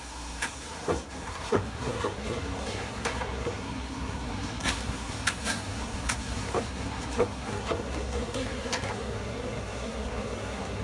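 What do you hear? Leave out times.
CMAF03-2 automatic Nespresso-compatible capsule fill-and-seal machine running.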